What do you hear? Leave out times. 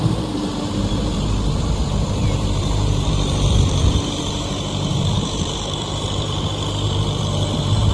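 Kubota M6040SU tractor's diesel engine running steadily under load as it cultivates a flooded rice paddy, growing louder as the tractor comes closer.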